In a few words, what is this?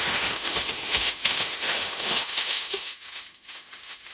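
plastic bag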